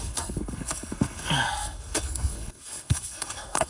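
Camping cook gear being handled and set out: scattered knocks and clicks, a brief rustle about one and a half seconds in, and a sharp clink near the end.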